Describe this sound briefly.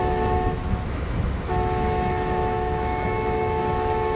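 Ships' horns sounding long, steady, many-toned blasts.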